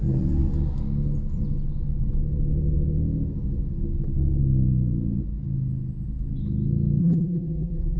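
Toyota Aygo engine and straight-piped exhaust heard from inside the cabin while driving: a loud low drone whose pitch shifts up and down a few times with the revs. The exhaust has broken off after the back-box joint, leaving only the end cap as a silencer.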